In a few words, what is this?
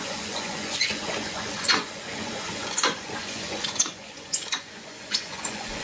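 water tap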